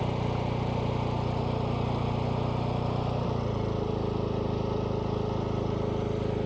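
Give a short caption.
Small petrol generator engine running steadily under load, with a constant droning note.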